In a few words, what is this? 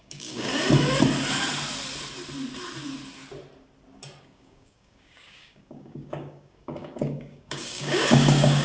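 electric drill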